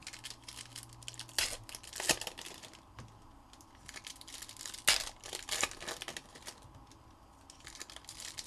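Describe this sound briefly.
Foil wrappers of Topps Formula 1 trading-card packs being torn open and crinkled by hand, pack after pack.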